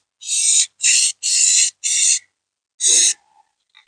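Aerosol spray-paint can spraying a transmission casing in a string of short hisses, each under half a second, with brief gaps between them and two quick final puffs near the end.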